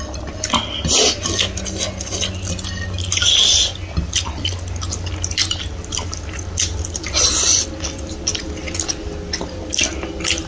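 Two people chewing mouthfuls of rice and chicken curry eaten by hand, close to the microphone, with short mouth clicks scattered irregularly. A low steady hum runs underneath.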